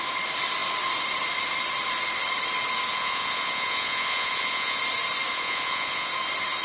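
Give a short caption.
Steady high whine of jet turbines running at idle, with several clear tones over a rushing hiss.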